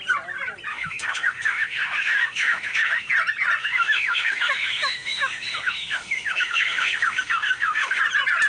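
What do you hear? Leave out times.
A flock of three-month-old turkey poults calling all together: a dense, unbroken chorus of many overlapping high-pitched chirps.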